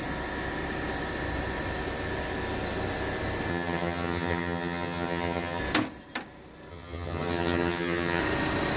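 LP-gas engine of a 5,000 lb Mitsubishi/Caterpillar forklift idling steadily. About six seconds in there is a sharp click and the sound briefly drops, then the engine is louder with its engine cover opened.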